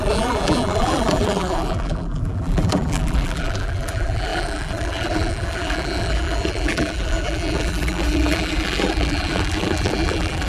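Radio-controlled car running on JConcepts Tusk tyres, the tyres rolling over the ground with a steady rumble and a few sharp clicks and knocks.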